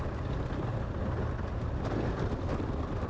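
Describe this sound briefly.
Enduro dirt bike engine running steadily as it is ridden.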